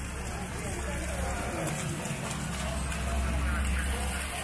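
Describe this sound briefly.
Water splashing and trickling down a rock fountain into its pool, under the distant voices of people nearby.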